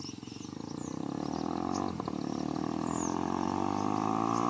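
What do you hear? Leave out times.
UM Renegade Sport S 300 motorcycle's single-cylinder engine accelerating toward and past the listener.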